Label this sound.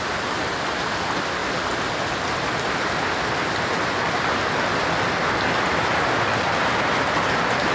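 rain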